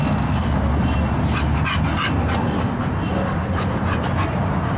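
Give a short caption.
Pit bull terrier making a few short sounds.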